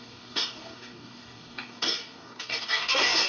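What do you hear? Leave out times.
Kitchen containers and utensils handled on a counter: a few separate sharp clinks and knocks.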